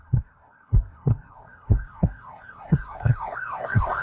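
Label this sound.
siren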